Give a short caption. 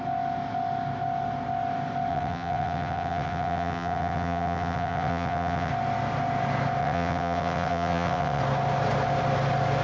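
Two DD40 diesel locomotives running in tandem, hauling hopper wagons at low speed, their engine sound growing louder as they draw near and pass.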